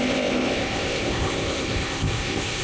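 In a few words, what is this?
freight train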